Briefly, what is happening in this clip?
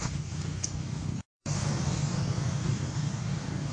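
Steady low outdoor background rumble.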